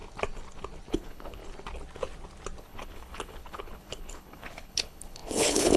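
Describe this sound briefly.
Close-up eating sounds of chewy wide Chinese glass noodles in spicy sauce: steady wet chewing and mouth clicks, with three louder slurps spread through.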